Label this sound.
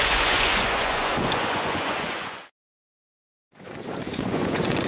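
wind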